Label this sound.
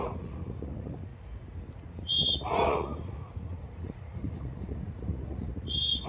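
group shout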